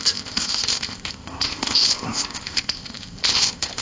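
Poker chips clicking as they are handled at the table, in irregular light clicks over a faint steady hum.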